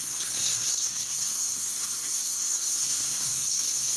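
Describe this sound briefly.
Tap water running steadily from a mixer faucet into a ceramic washbasin, the stream splashing onto charred debris and draining away.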